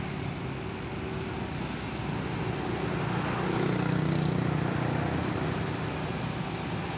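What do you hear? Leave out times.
Caterpillar 320D excavator's six-cylinder diesel engine running steadily while it digs and loads, with road traffic swelling past several times.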